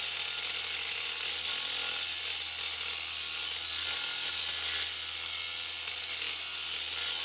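Cordless angle grinder cutting into a steel rail-section beam: a steady, unbroken grind that starts abruptly, dipping slightly about five seconds in.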